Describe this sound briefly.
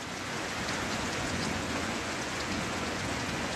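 Heavy rain falling steadily, an even downpour with no letting up.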